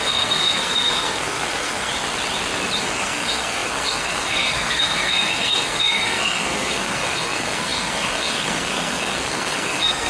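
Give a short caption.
Birds singing in several bursts of short chirps and high, held whistled notes, over a steady hiss of background noise.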